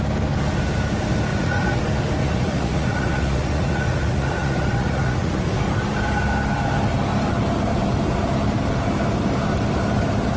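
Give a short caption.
Cessna 172 floatplane's piston engine and propeller running, heard from inside the cabin on the approach to a lake landing.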